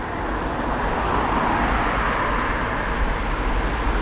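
Road traffic noise from cars on the street alongside, the tyre noise swelling as a car passes about one and a half seconds in, with a low rumble underneath; a sharp click at the very end.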